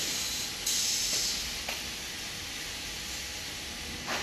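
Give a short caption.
Automatic ceiling-board packaging line running: steady machine noise from roller conveyors and a robot palletizer.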